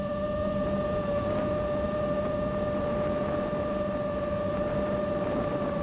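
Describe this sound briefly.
The brushless motors and propellers of a Nazgul Evoque F5 five-inch freestyle FPV quadcopter in flight, heard through its onboard camera.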